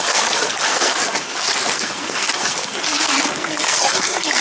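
Shallow seawater sloshing and splashing as a corgi dog wades and paddles through it, with many small splashes.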